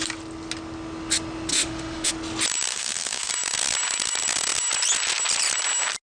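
Aerosol can of rubberized undercoating spraying in a steady hiss with a thin high whistle in it, after a few sharp clicks. The spray cuts off suddenly near the end.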